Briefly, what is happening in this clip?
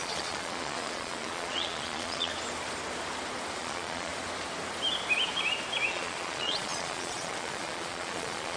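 Steady rush of flowing water.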